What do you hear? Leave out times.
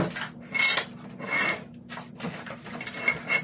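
Metal bicycle parts and tools clinking and rattling in a few short bursts.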